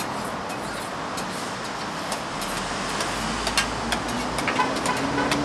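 A motor vehicle runs close by, a low rumble swelling and its engine note rising in pitch near the end. Scattered sharp clicks and taps sound over it.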